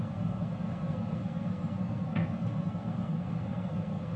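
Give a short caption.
Steady rushing hum of a gas stove burner on high under a carbon-steel wok, with a few single light knocks.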